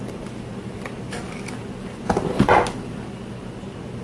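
Hard plastic clicks and clacks from a flat iron and paddle brush being handled and set down: a few faint ticks, then a quick cluster of clacks about two and a half seconds in.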